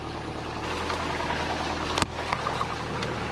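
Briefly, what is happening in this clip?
Subaru Forester's flat-four engine running at a low, steady speed.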